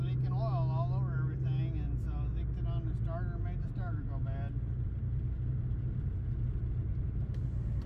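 Chevy Malibu under way, with engine hum and road rumble heard from inside the cabin. A strong low drone drops away about one and a half seconds in, leaving a steadier rumble.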